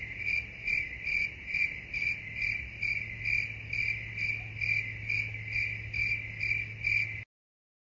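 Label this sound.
chirping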